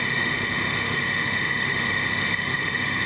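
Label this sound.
motorcycle engine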